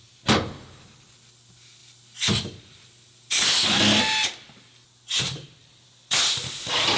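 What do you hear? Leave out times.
Cordless rivet nut setter running in several short powered runs as it sets rivet nuts into the van's sheet-metal wall.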